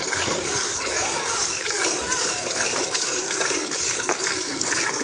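Jets of milk squirting from a cow's teats into a metal bucket during hand milking: a continuous splashing and hissing of liquid striking the milk already in the pail.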